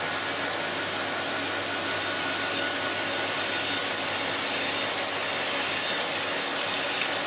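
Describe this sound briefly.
AMC 1500H crankshaft grinder running steadily, its wheel grinding a main journal of a Chevrolet 305 crankshaft down to final size under coolant spray. It is a steady hiss over a low machine hum.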